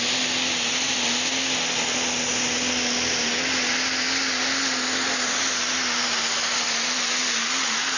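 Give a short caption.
Super stock diesel Dodge Ram pulling truck making a full pull.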